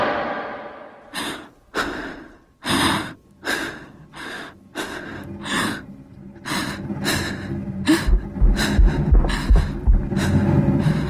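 A frightened boy's quick, shaky breaths and gasps, about fifteen in ten seconds. A few low, dull thumps join in from about eight seconds in.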